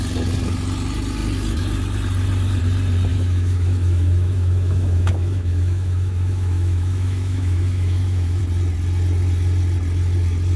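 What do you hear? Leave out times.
Porsche 911's air-cooled flat-six idling steadily, a constant low drone from the exhaust, with a couple of brief clicks.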